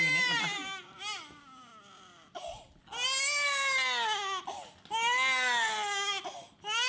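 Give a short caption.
Baby crying hard.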